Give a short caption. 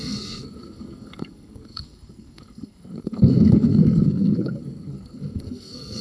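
Scuba diver breathing through a regulator underwater.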